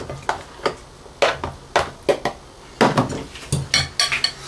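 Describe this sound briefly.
Kitchen clatter: a ceramic bowl, a spoon and plastic food tubs being handled, with a clear plastic lid pulled off and repeated knocks and clinks on the tabletop.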